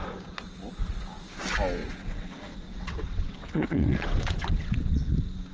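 A man clearing his throat, with a louder, gravelly throat-clearing sound about three and a half seconds in. A few light clicks and a steady low hum run underneath.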